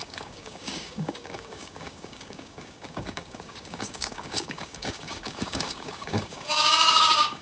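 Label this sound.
lamb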